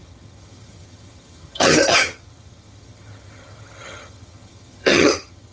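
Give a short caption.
A person coughing with a harsh, barking cough in three bouts.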